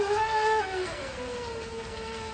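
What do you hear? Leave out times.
Radio-controlled speedboat's motor whining as the boat runs across the water.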